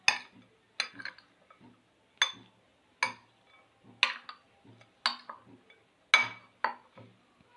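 Steel spoon clinking against the rim and sides of a bowl while tossing sliced vegetables, in sharp irregular clinks about once a second, some in quick pairs.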